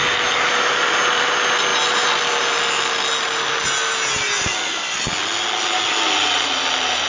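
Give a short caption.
Harbor Freight angle grinder with a cutoff wheel cutting the stock flange off a cast-iron exhaust manifold.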